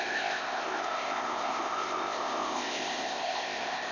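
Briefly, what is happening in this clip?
A BR232 diesel locomotive's horn blast ends in the first moment.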